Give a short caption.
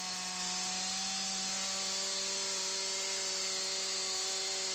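Two-stroke petrol chainsaw revving up and cutting through a timber railway sleeper at full throttle.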